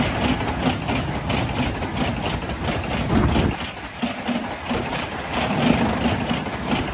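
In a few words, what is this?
train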